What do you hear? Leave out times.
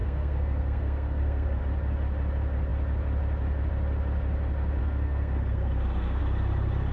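The Caterpillar C15 diesel in a Peterbilt 379 semi truck idling steadily with a deep, even rumble.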